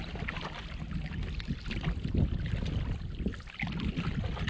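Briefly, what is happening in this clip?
A canoe being paddled upriver: irregular paddle strokes and splashing water, with the paddler's breathing.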